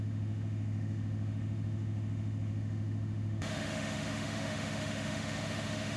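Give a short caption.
Ford Racing crate engine in a 1985 Ford F-150 idling steadily with an even low hum.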